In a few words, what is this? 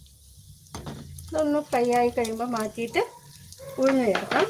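roasting dal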